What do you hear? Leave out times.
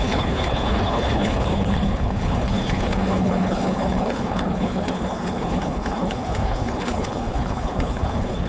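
Homemade all-wheel-drive mobility scooter driving steadily: a motor whine that fades and returns, over the continuous rumble of its wheels on the trail.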